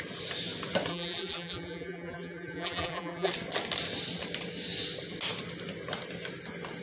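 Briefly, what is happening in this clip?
Kitchen clatter of metal pots and utensils.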